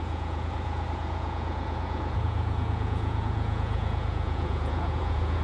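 Excavator's diesel engine running steadily, with a thin steady whine above it; the low hum grows louder about two seconds in.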